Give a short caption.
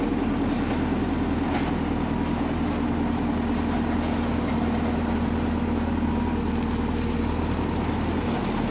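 Diesel engine of a JCB backhoe loader running steadily, with a few brief noisy scrapes as the front bucket works loose gravel and rubble.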